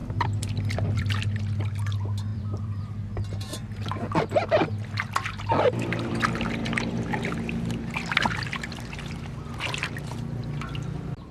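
Water splashing and trickling in a steel basin as hands rub and swish vegetables (a bell pepper, then green onions) to wash them, in irregular splashes that are heaviest in the middle and die down near the end.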